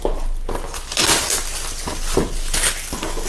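Clear plastic card packaging crinkling and clicking in the hands: a string of irregular crackles, the sharpest about a second in.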